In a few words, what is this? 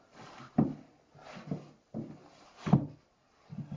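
log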